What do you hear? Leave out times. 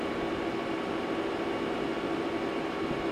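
Steady whirring hum of bench test-equipment cooling fans.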